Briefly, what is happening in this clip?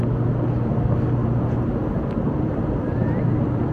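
Steady low mechanical hum under outdoor background noise, growing slowly louder over the stretch.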